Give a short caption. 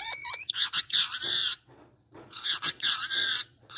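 Ringneck parakeet (rose-ringed parakeet) chattering and squawking in a string of short, harsh bursts, some with warbling pitch slides.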